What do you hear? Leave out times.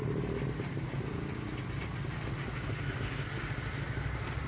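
Engines of classic cars running as they pull away slowly one after another.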